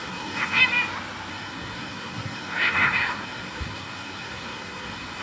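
Rose-ringed parakeet (Indian ringneck) giving three short wavering calls, each about half a second long and roughly two and a half seconds apart.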